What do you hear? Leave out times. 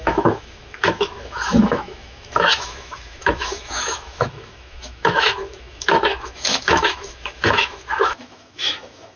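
Spoon stirring and scraping through thick batter in a plastic bucket: a run of irregular clicks and scrapes against the bucket's sides.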